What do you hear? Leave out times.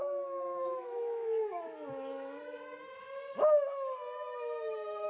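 A Bluetick coonhound howling at a fire siren. The dog gives about nine loud howls, each starting sharply and sliding down in pitch. Under them the siren holds a steady tone that slowly rises and falls.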